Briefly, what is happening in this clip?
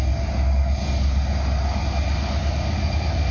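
A freight train approaching slowly with a steady, loud low rumble.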